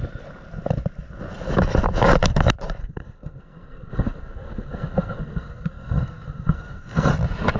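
Wind buffeting the microphone with a steady low rumble, and two louder bursts of rustling noise, the first ending in a couple of sharp clicks.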